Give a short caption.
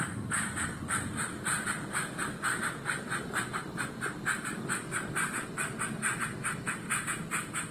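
Live steam model Hunslet narrow-gauge locomotive fitted with a Summerlands Chuffer, chuffing steadily as it hauls its train.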